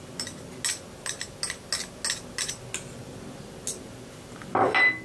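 Light clicks and taps of kitchen utensils, about ten over a few seconds, as cream is added to a stainless steel mixing bowl of mashed pumpkin. About four and a half seconds in comes a louder knock with a short metallic ring, a wire whisk striking the steel bowl, and then one last click.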